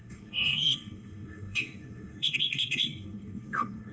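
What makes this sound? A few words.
magpie-robin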